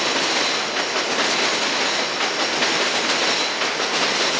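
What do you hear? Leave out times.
Subway train running on an elevated steel viaduct: a steady rumble and clatter of wheels on the rails, with a faint high wheel squeal.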